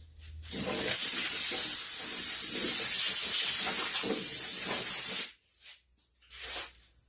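Compressed-air blow gun hissing for about five seconds, blowing sanding dust off a mower deck, starting about a second in, wavering as the nozzle is moved, and cutting off sharply.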